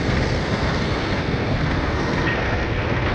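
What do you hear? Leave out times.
Motorcycle engine running as the bike rides along, heard with wind noise on the rider's helmet-mounted camera microphone.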